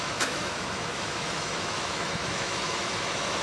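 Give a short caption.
A-10 Thunderbolt II's twin turbofan engines running steadily at taxi power: a continuous jet rumble with a steady whine on top.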